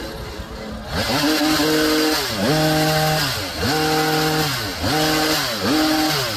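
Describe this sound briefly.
Gas hedge trimmer engine revving under throttle while cutting a hedge.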